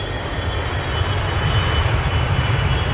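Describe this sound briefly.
Wide-body twin-engine jet airliner landing.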